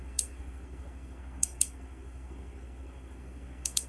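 Computer mouse clicking five times: a single click, then a pair about one and a half seconds in, then a quick pair just before the end, over a faint steady low hum.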